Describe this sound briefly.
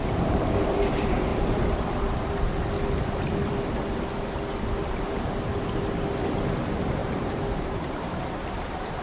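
Steady heavy rain with rolling thunder.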